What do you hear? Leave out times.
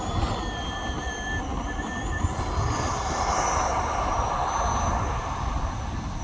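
Electric ducted fan of a BVM Maverick RC jet spooling up for its takeoff roll.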